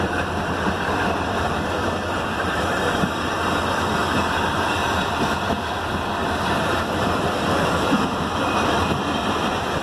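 Passenger train coaches rolling past close by: a steady noise of wheels running on the rails.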